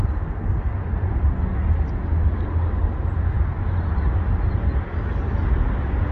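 Wind buffeting the microphone outdoors: a steady, uneven low rumble over a faint background hiss.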